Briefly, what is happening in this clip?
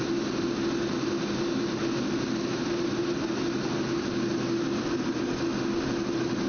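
Boeing 787's GEnx turbofan engines running at taxi power.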